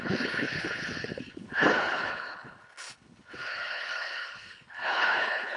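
A person breathing hard close to the microphone, with four loud breaths about a second and a half apart.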